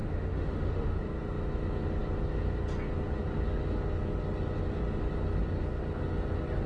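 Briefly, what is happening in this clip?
Chiba Urban Monorail 1000 Series suspended monorail car running between stations: a steady low rumble of running noise.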